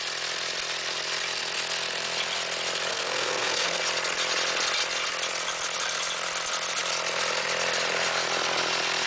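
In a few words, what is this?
chainsaw engine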